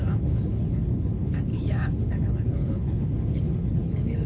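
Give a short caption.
Loud, steady low rumble of a jet airliner heard from inside the passenger cabin.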